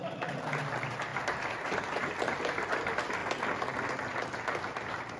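Audience applauding: many people clapping at once, a dense, steady clatter of hands.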